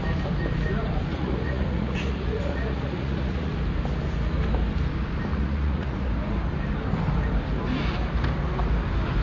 Central Area, Cluj-Napoca, Rumänien - Cluj, taxi stand, street traffic and passengers
On the street at a taxi stand. The sounds of passing by traffic, parking and going taxi's and passengers walking and talking.
international city scapes - topographic field recordings and social ambiences
17 November 2012, 13:00